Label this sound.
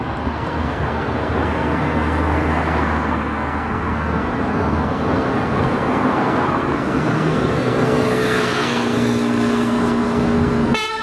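siren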